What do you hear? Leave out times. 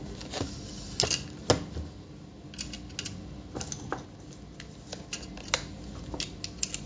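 Irregular light clicks and taps as multimeter probes and fingers touch and move a bare laptop motherboard and its cables, a few scattered ticks at a time.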